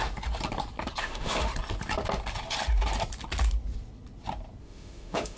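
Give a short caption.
Plastic and foil trading-card pack wrappers being torn open and crinkled, with cards handled in between: scattered crackles and a few soft knocks.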